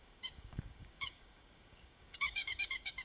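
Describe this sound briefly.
Belgian Shepherd Tervueren puppies, about two weeks old, giving short high-pitched squeaks.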